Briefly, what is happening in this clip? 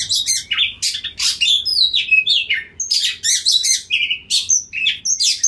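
Oriental magpie-robin singing without pause: a fast, varied stream of clear whistles, chirps and short trills.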